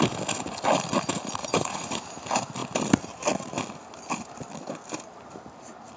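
Footsteps crunching through deep snow at a steady walking pace, growing fainter near the end.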